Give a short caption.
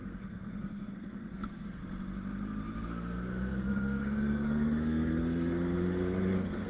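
Honda CBR1000RR Fireblade's inline-four engine on the move.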